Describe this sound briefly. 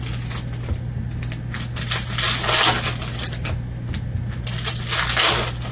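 Foil wrappers of Topps Chrome baseball card packs being torn open and crinkled by hand, in a string of short, sharp crackles.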